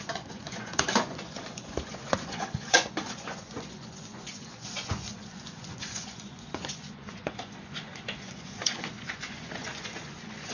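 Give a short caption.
Unboxing handling noise: a phone, its cardboard box and accessories being lifted, set down and tapped on a glass counter, heard as scattered clicks, knocks and rustles over a steady low hum.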